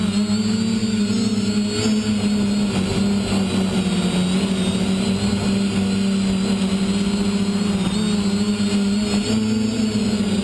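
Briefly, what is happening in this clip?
Electric motors and propellers of an FPV quadcopter, heard through its onboard camera, buzzing steadily in flight.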